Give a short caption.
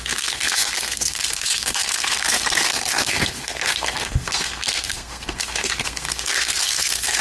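Foil trading-card packs being handled and torn open.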